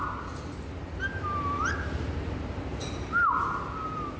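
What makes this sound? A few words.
parakeet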